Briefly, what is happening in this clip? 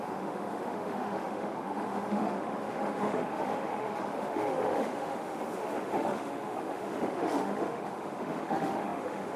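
Running noise heard inside a JR Kyushu 305 series electric multiple unit, motor car MoHa 305-106: a steady rumble with wheels clicking over rail joints.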